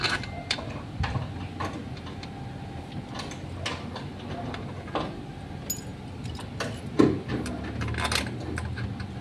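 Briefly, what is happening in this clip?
Irregular light metallic clicks and clinks of hand tools against metal engine parts.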